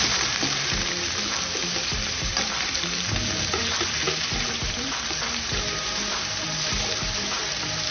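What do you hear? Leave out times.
Food frying in olive oil in a pan, sizzling and being stirred, with occasional knocks.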